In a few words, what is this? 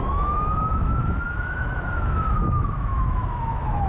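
siren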